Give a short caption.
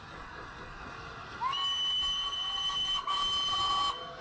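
Steam locomotive whistles over a steady steam hiss.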